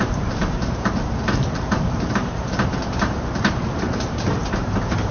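Yellow-bellied sapsucker tapping at tree bark with its bill, short sharp taps about twice a second, over a steady low rumble of city background.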